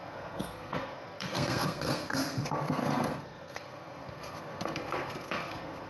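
A series of sharp clicks and knocks as the blender jar and lid are handled, then near the end an electric countertop blender's motor switches on suddenly and runs steadily, blending carrot cake batter of milk, egg, oil and sugar.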